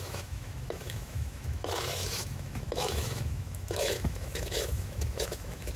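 Metal ladle scraping around a wok while stirring a thick shrimp-paste sauce, with a sharp click of the ladle striking the pan about once a second.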